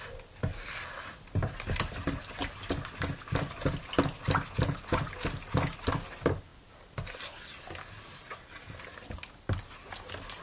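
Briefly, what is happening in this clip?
Wooden spatula stirring soapy liquid in a plastic basin, scraping and swishing against the bowl in repeated rhythmic strokes.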